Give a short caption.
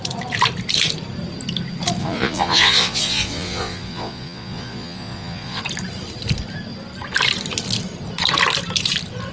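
Water drops splattering in scattered bursts as water is flicked by hand onto a potted lemon cutting's leaves and wet soil.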